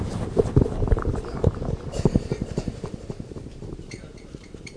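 Microphone handling noise: an irregular run of low knocks, bumps and rustles from the microphone or its stand, loudest at first and dying away after about three seconds.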